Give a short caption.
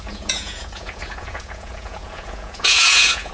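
Metal ladle stirring a curry in a steel kadai: frequent sharp clinks and knocks of ladle against pan, with a few longer, louder scrapes along the pan's side.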